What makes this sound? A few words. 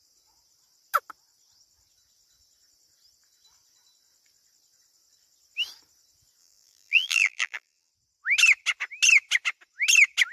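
francolin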